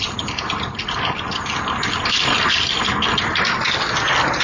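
Inside a moving car: a steady low road and engine rumble with quick, irregular clicks and rattles.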